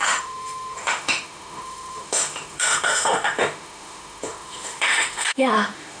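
Hollow halves of a painted matryoshka nesting doll being handled and fitted back together, giving a scattered series of small clicks and knocks, closest together near the end.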